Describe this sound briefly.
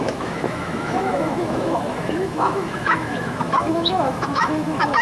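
Helmeted guineafowl calling.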